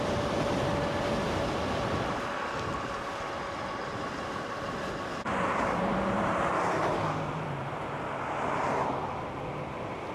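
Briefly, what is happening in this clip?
Riding an electric bike: wind rushing over the microphone and road noise, with a steady whine that slowly rises in pitch and loudness that swells and eases several times.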